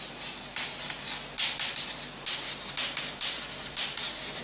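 Chalk scratching on a blackboard as words are written, with several sharp taps where the chalk strikes the board.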